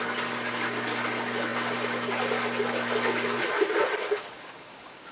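Rushing water with a steady low hum under it. The hum stops about three and a half seconds in and the water stops about a second later.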